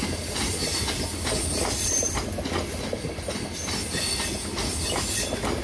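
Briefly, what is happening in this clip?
ETR500 Frecciarossa high-speed train pulling out slowly.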